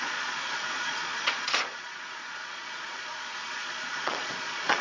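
A few small sharp clicks and rustles from solar wire connectors being pushed together by hand, two close together about one and a half seconds in and one more near the end, over a steady fan-like hiss.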